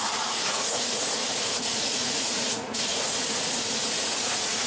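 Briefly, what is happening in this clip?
Compressed-air paint spray gun hissing as it sprays paint. The hiss stops for moments a dozen or so times as the trigger is let off and pulled again.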